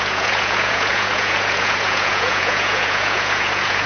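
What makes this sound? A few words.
audience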